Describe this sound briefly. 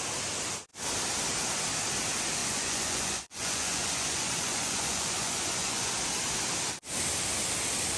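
Waterfall.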